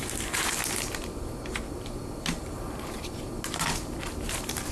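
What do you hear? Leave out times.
Paper and card packaging of an AOL floppy-disk mailer being handled and shuffled: irregular rustling and crinkling with a few sharper taps and clicks, over a faint steady low hum.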